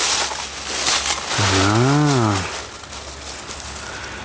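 Leaves and dry brush rustling as a person pushes through undergrowth. About two seconds in comes one low voice-like hum, about a second long, that rises and falls in pitch.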